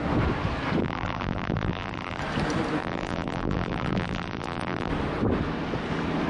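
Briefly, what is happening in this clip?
Wind buffeting the microphone over water noise from a small fishing boat under way, with a faint steady motor hum and scattered knocks.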